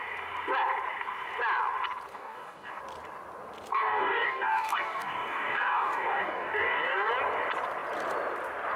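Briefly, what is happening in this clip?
Formation of BAE Hawk T1 jets flying past with their Rolls-Royce Adour turbofans.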